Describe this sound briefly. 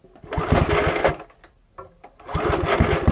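Briggs & Stratton 4 HP single-cylinder engine on an air compressor being pull-started by its recoil starter.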